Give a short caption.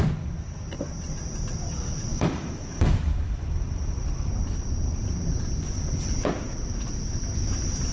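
Fireworks shells bursting: about ten sharp bangs at irregular gaps.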